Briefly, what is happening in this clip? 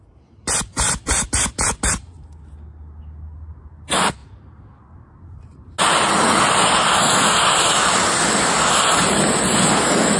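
Harbor Freight gravity-feed handheld soda blaster spraying regular baking soda onto a steel wheel with compressed air. First a string of short hissing bursts, five of them in quick succession.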